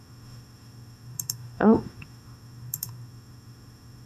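Two quick double clicks of a computer's pointer button, about a second and a half apart, over near silence.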